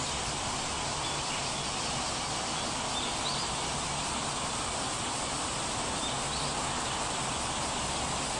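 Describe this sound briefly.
Steady background hiss.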